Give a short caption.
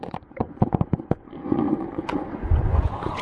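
Rapid sharp clicks and knocks heard underwater through a camera held in a river. They give way to a steady rush of water with a deep thump.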